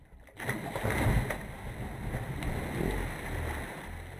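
A man diving into the sea from an outrigger boat: a loud splash and rush of churning water that starts about half a second in and slowly fades.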